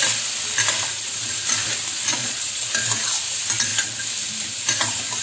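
Sliced young gourd sizzling in hot oil in a stainless steel wok while a metal spatula stir-fries it, giving irregular scrapes and clinks against the pan over a steady hiss.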